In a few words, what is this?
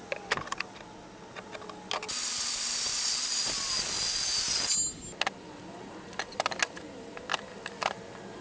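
circular saw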